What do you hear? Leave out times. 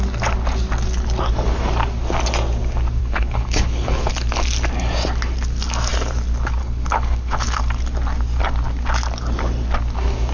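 Close-miked eating: a person chewing large handfuls of rice eaten by hand, with many short wet smacks and clicks, over a steady low hum.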